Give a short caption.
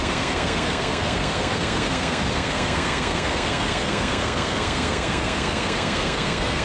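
Water rushing steadily over a small river weir, a constant even rush of white water.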